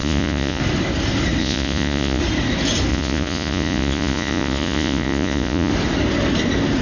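SM42 diesel shunting locomotive running at low speed as it hauls open freight wagons past, with a steady engine rumble. Faint intermittent wheel squeal and occasional clicks from the wheels on the track.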